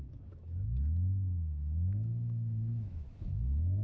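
Toyota Tacoma's engine revving hard in about three surges, its pitch climbing, holding and dropping back each time, as the truck works under load to climb a steep dirt trail.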